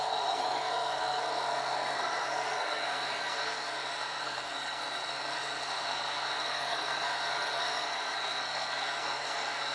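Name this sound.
machine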